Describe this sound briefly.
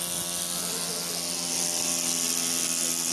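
Small homemade pneumatic motor with an acrylic body and aluminium flywheel, running on compressed air. It makes a steady whirring hum under a strong high hiss of air.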